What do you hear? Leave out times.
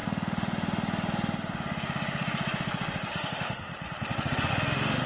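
Sears 600 garden tractor's small engine running as it drives.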